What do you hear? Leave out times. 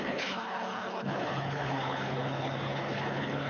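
GMC General semi-truck's diesel engine running steadily.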